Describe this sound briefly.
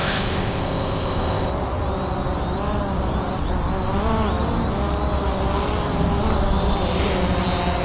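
A small drone's motors and propellers buzzing as it flies past.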